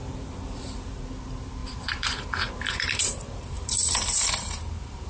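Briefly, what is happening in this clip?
A few sharp plastic clicks.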